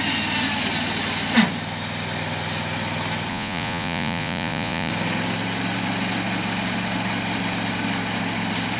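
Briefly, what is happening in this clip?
Engine running steadily at idle.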